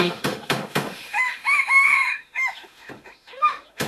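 A junglefowl decoy rooster crows once, about a second in, a pitched call lasting about a second and a half, with a few short clicks just before it.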